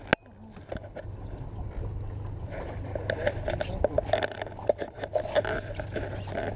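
Fishing-boat ambience as a fish is reeled in: a steady low hum with wind and water noise, broken by scattered clicks and knocks from the rod, reel and deck, with a sharp knock just under half a second in.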